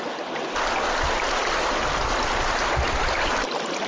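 Shallow stream riffle rushing steadily over stones. For about three seconds in the middle the wash becomes louder and closer, with low rumbles, then drops back abruptly.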